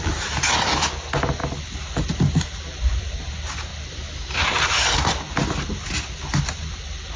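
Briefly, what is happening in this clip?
Paper pages of a photo book being turned by hand.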